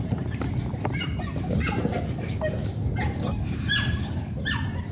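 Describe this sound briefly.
Chickens calling: many short clucks and calls.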